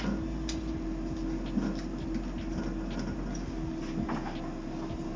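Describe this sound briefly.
Scattered clicks and knocks of a hose valve adapter and hose end being handled and fitted at a shower arm, over a steady hum.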